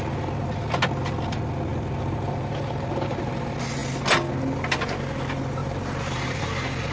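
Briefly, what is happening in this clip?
JCB 3DX backhoe loader's diesel engine running steadily while the backhoe digs mud, with a few short knocks.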